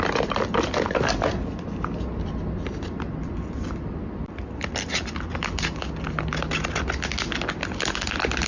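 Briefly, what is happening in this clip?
Plastic food packaging being torn open and crinkled in several separate bursts of rustling, over a steady low hum.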